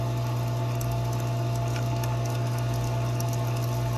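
TaoTronics nugget ice maker running while making ice: a steady, somewhat loud low hum with fainter steady tones above it, almost like a dishwasher running.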